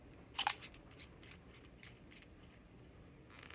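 Small clicks of a Jinhao X750 fountain pen being handled and put back together after filling: one sharp click about half a second in, then a run of faint ticks as the barrel is worked back onto the section.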